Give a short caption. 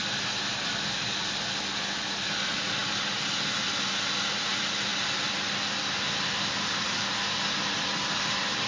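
Miele W 5873 Edition 111 front-loading washing machine in its final spin.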